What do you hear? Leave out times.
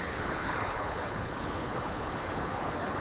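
Steady rush of wind and propeller noise picked up by a keychain camera riding on a flying RC plane.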